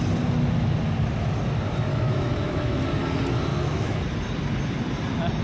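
Road traffic: a motor vehicle's engine running close by over steady traffic noise.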